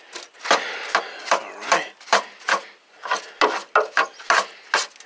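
A cheap 3-inch paintbrush sweeping pine straw and grit out of a car's cowl around the windshield wiper area, in quick scratchy strokes about three a second.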